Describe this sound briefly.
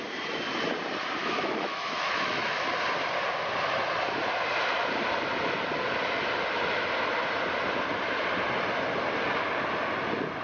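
Boeing 777-300ER's GE90 jet engines running loud through a landing.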